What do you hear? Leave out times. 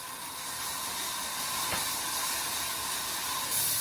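Large sawmill band saw running and cutting a mahogany log into planks: a steady high hiss of the blade through the wood under a constant machine hum.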